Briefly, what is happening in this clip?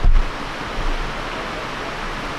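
Steady rushing noise.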